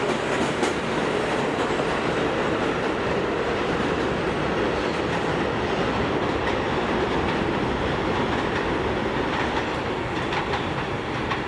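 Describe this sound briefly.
R143 subway train departing. It opens with a short two-note door chime and two sharp knocks from the doors shutting.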